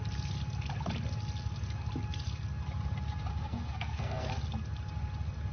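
Liquid poured from a plastic bottle into a plastic basin of water, trickling and splashing steadily.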